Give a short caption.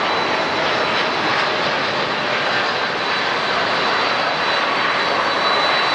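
Jet airliner engines running, a steady loud rushing noise with a thin, steady high whine over it.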